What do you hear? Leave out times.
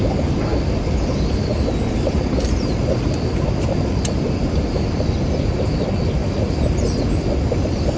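Steady ambient noise: an even low rumble, with a faint, high, unbroken chirring of insects above it.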